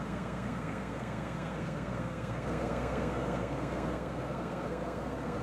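Recovery truck's engine running steadily while its crane hoists a wrecked car onto the flatbed, with a deeper rumble swelling for about a second and a half near the middle.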